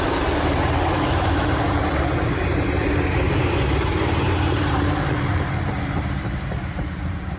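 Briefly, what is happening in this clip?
Two coupled Sprinter diesel railcars at the platform, their engines running steadily.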